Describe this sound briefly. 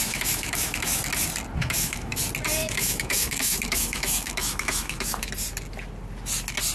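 Hand-held spray bottle misting liquid onto foliage: a run of rapid spritzes and hiss.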